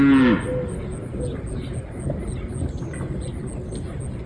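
The falling end of a cow's moo, cut off about half a second in, followed by faint outdoor sound with short high bird chirps and an even, high-pitched pulsing.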